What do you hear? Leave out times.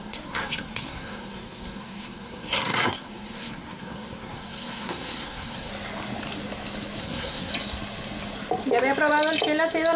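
Forks and hands clinking and scraping on clay plates during a meal.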